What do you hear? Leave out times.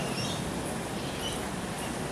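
Several birds chirping and calling in short notes.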